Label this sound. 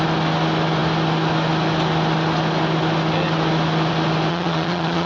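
car engine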